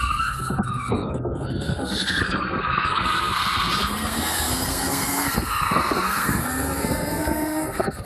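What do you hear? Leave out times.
BMW 3 Series drift cars revving up and down in repeated sweeps while their spinning rear tyres squeal and screech through the slides.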